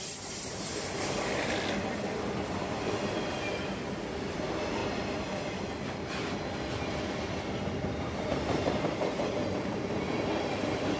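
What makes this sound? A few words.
freight train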